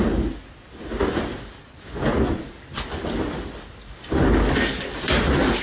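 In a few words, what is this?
dog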